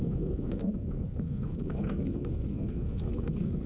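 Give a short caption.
Strong wind buffeting an action camera's microphone, a steady low rumble, with faint light ticks and splashes scattered over it.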